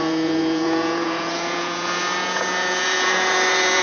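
Radio-controlled Sig Cub model airplane flying overhead, its motor and propeller giving a steady drone that grows louder in the second half as the plane comes closer.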